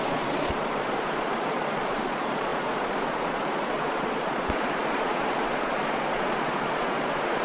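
River water rushing steadily, with two faint clicks, one about half a second in and one near the middle.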